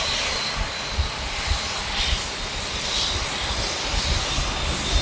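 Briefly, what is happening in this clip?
Boeing 747-8F freighter's four GEnx-2B turbofans running at low taxi power.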